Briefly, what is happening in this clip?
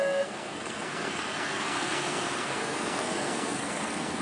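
Railway level-crossing warning bell sounding a repeating high-low two-tone, over the rumble of a freight train's container wagons passing.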